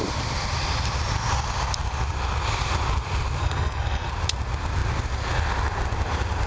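Airbus A320 jet engines at takeoff power as the airliner accelerates down the runway: a loud, steady roar with a deep rumble underneath.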